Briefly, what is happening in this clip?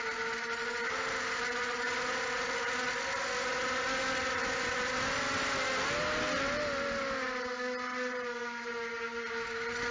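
Detroit Multirotor Pitbull 250 FPV racing quadcopter's brushless motors and propellers whining, heard from its onboard camera.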